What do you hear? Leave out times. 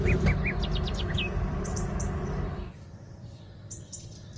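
Songbirds chirping and singing.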